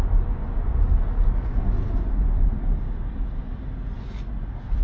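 Road and tyre noise inside the cabin of a Tesla Model 3 electric car driving at highway speed: a steady low rumble.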